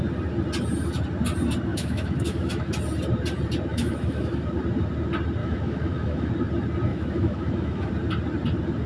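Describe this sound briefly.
Excavator's diesel engine running steadily, heard from inside the operator's cab.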